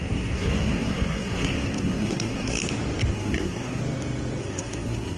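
Cat crunching dry kibble: irregular sharp, crisp crunches, thickest around the middle, over a steady low background rumble.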